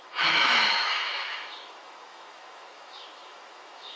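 A man's loud sigh about half a second in, his voice falling in pitch as the breath trails off over about a second and a half.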